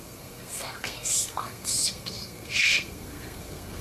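A woman whispering a few short breathy words, without voice, the last one the loudest.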